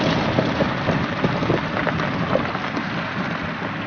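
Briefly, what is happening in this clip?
Truck driving, heard from inside the cab: a steady engine hum under road and wind noise.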